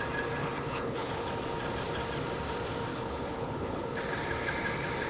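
Bandsaw running, its blade cutting relief cuts through layered plywood beneath an MDF template: a steady rasping hiss over the machine's steady hum.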